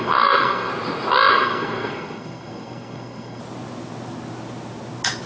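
A crow cawing twice, about a second apart, followed near the end by a single sharp click.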